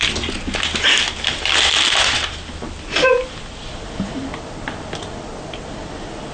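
Paper tissues rustling and crumpling in hands for about two and a half seconds, then a short, falling crying sob about two and a half seconds in.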